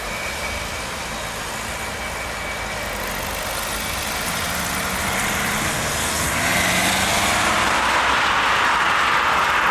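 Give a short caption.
A car goes by on the road beside the railway.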